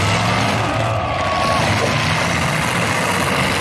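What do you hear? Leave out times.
Several demolition derby cars' engines revving hard and dropping back again and again, one rev after another, over a dense, continuous din.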